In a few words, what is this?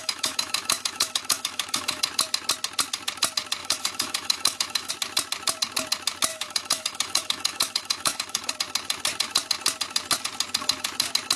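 stationary engine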